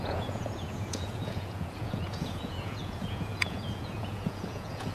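Horse's hooves cantering on an arena's sand footing, a continuous run of low thuds, with one sharp click about three and a half seconds in.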